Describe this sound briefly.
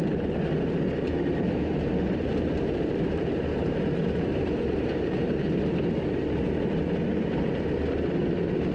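Takeuchi TL250 compact track loader's diesel engine running steadily under load, with its skid-steer brush cutter mowing tall wet grass and brush.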